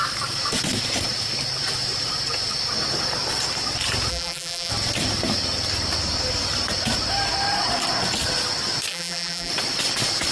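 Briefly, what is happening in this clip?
Chickens clucking faintly.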